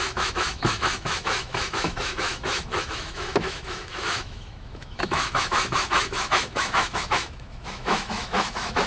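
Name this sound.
scrub brush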